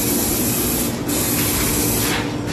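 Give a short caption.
Eastwood 2K AeroSpray aerosol can spraying high-temp ceramic gloss black engine paint.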